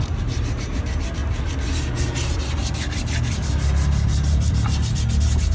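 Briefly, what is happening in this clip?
Hand wet-sanding of an aluminum wheel rim with 240-grit sandpaper wrapped in a rag.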